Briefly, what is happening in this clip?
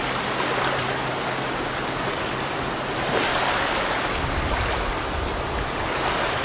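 Steady outdoor wash of sea water and breeze along a rocky shoreline.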